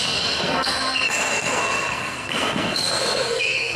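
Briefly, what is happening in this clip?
Badminton rackets striking the shuttlecock in a doubles rally.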